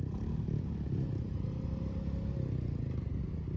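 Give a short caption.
Royal Enfield motorcycles running at the roadside.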